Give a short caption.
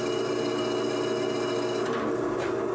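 Drill press running steadily at about 620 RPM while a twist drill bores into aluminum plate.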